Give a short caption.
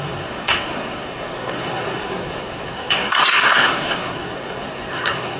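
A sharp click.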